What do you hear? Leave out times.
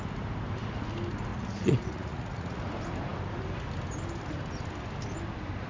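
Outdoor ambience with wind rumbling on the microphone and faint, scattered high bird chirps.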